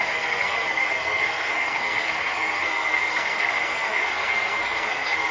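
HO scale model freight train rolling past on the layout track: a steady running noise of wheels on rail with a constant high whine.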